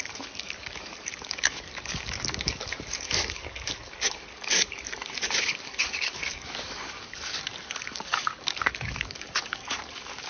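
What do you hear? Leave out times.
Several cats and kittens eating wet food and dry kibble from plastic trays at close range: irregular wet chewing, smacking and crunching of kibble, heard as many small clicks and ticks, with a few soft low bumps.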